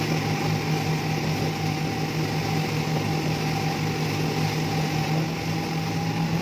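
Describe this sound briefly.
Twin Yamaha 200 hp outboard motors running steadily at high speed, a speedboat planing across open water with its hull and wake rushing.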